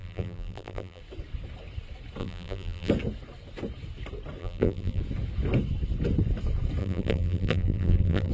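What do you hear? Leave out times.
Water sloshing against the hull of a small open fishing boat rocking on the sea.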